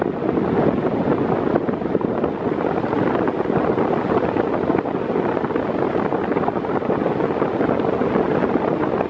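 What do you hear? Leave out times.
Mondial 40 cm 140 W eight-blade electric fan running steadily at its maximum speed: a constant rush of air, with the blast striking the microphone held close to the grille.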